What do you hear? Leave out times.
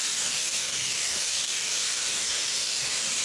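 Low rumble around a standing train.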